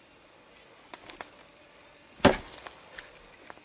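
Axe chopping a wooden branch laid across a chopping stump: one sharp strike about two and a half seconds in, with a few faint knocks before it.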